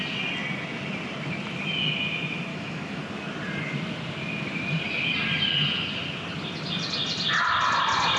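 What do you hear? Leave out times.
Small songbirds chirping and trilling steadily.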